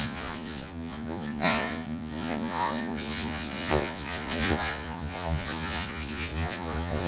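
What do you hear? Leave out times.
A fishing boat's motor hums steadily under water and wind noise, with a few short sharp noises.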